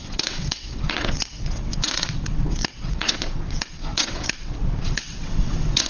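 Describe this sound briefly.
Pink glass strips being snapped into small tiles with hand-held glass pliers: a quick, irregular series of sharp snaps and clicks as the glass breaks. A steady low hum runs underneath.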